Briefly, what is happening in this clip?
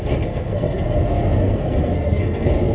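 Steady low rumble of a roller-coaster car running along its track, with wind buffeting the microphone of a camera fixed to the car.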